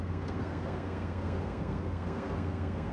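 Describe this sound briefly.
Boat engine running at a steady pace, a constant low drone heard from on board, with the rush of water and air around it.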